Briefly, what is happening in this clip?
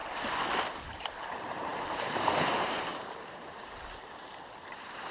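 Ocean surf washing in and ebbing in repeated swells.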